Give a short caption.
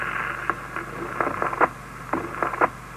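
Old disc record playing on after its spoken part has ended.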